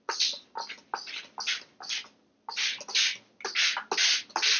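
Plastic trigger spray bottle spritzing water onto coffee filters: a quick run of more than a dozen short hissing squirts, two or three a second.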